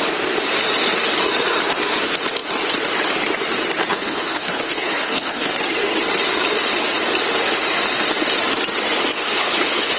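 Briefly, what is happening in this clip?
Ridable live-steam Shay geared locomotive running along the track, heard close from aboard: a steady, dense mechanical clatter and hiss of the engine and its wheels on the rails, with a few faint clicks.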